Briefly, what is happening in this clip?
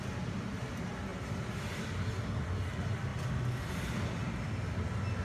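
Steady background rumble and hiss with no distinct events.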